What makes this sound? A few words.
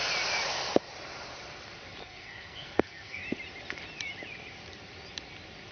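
rain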